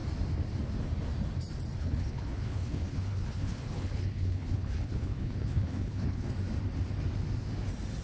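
Double-stack container train rolling past, its well cars making a loud, steady rumble of wheels on rail. Brief high-pitched wheel squeals come in a few times.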